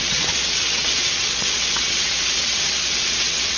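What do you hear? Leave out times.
Venison roast sizzling steadily as it sears over high heat in a frying pan, a constant hiss with a few faint ticks.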